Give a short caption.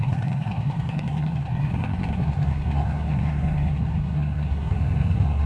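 Kawasaki Vulcan Nomad 1700 V-twin engine idling steadily.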